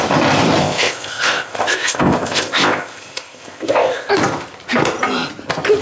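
A woman choking and gasping as she is strangled by hand, in strained, uneven bursts.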